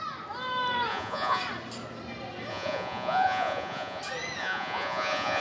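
Children calling and shouting in high voices over a steady background din of kids at play.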